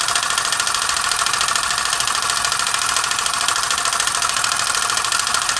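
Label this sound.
film projector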